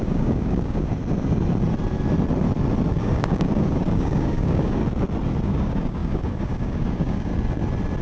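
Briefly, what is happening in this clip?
Kawasaki Z900's inline-four engine running steadily at highway cruising speed, mixed with wind rushing over the microphone.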